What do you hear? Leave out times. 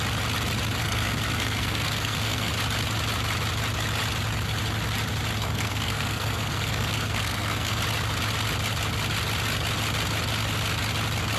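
Rolls-Royce Merlin V12 and Bristol Hercules sleeve-valve radial aero engines running at a steady idle on their trailer test rigs, propellers turning, with a deep steady hum that does not change.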